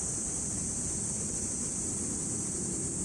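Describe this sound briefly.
Steady, high shrill chorus of cicadas, the loudest sound throughout, over the faint low rumble of a Seibu 6000-series electric train running away along the line.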